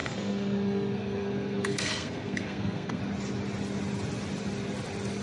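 Steady low hum with an even background hiss, and a single short click about one and a half seconds in.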